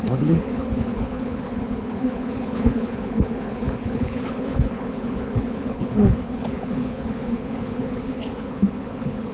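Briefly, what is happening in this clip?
A honeybee swarm buzzing steadily around a hive box, with a few short knocks over the buzzing.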